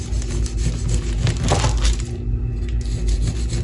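Chef's knife cutting through a firm date-and-nut roll coated in sesame seeds, the blade pressing through nuts and seeds onto the baking paper beneath in a few short strokes.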